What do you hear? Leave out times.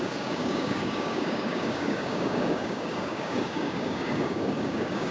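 Cars of a very long CN intermodal freight train rolling past: the steady rolling noise of steel wheels on rail.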